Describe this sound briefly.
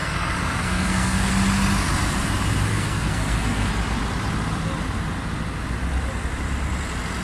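Road traffic.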